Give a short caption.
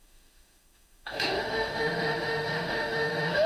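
Electric motor driving the table of an RF-31 mill/drill along its X axis. A couple of faint clicks.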